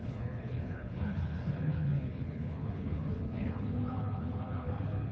Marina Göcek, Turkey - 918a multiple parties in marina
Recording of multiple parties in the marina after midnight.
AB stereo recording (17cm) made with Sennheiser MKH 8020 on Sound Devices MixPre-6 II.
Ege Bölgesi, Türkiye